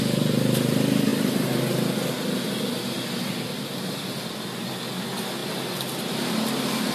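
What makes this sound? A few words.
hum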